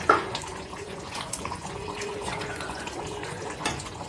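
Thick mutton curry simmering and bubbling in an open pressure-cooker pot, with a steady bubbling hiss. A short metallic clatter just after the start comes from the steel plate used as the lid.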